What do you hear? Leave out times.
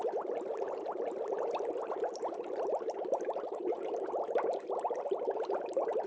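Water bubbling steadily, a dense stream of small bubbles crackling without a break.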